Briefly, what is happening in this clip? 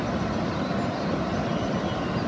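Steady rushing outdoor noise with no changes, and a few faint high bird chirps above it.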